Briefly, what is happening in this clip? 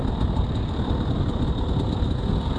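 Dirt bike engine on a trail ride, its pitch rising and falling as the throttle is worked, over a heavy rumble of wind and riding noise.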